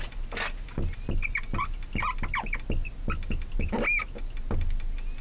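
Marker squeaking and tapping on a glass lightboard as words are written: a run of short squeaks and taps, with one longer, higher squeak about four seconds in.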